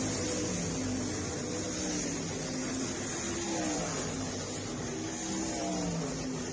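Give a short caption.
Several race car engines running hard at once, their pitches rising and falling over and over as the cars come through and throttle up and off.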